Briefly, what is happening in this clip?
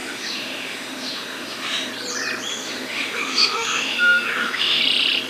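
Spring morning chorus of many songbirds, with chirps and trills overlapping throughout.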